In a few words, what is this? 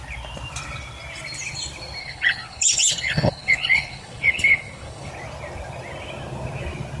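bird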